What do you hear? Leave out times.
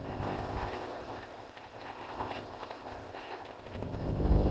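Skis scraping and carving across packed snow in repeated turns, the hiss swelling and fading with each turn.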